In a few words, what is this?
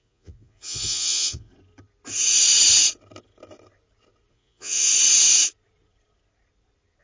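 barn owl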